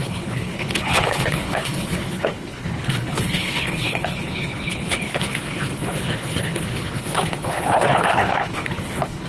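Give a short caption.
Dry sand-cement balls being crushed and crumbled in a tub.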